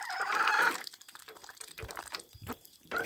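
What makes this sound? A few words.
chicken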